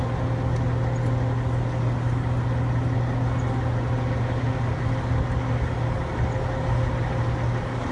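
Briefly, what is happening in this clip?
Steady low drone of running machinery, with a fainter held tone above it, unchanging throughout.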